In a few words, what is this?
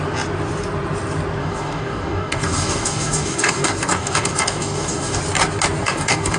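paint bottles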